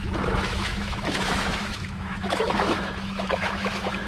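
Water splashing and sloshing, strongest in the middle, with a few sharp splashes: a hooked striped bass thrashing at the surface beside a kayak. A steady low hum runs underneath.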